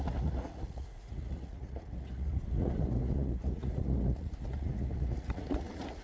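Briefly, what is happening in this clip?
Mountain bike riding down loose forest singletrack: wind rushing over the camera microphone and tyres rolling over dirt, with scattered knocks and rattles from the bike over bumps.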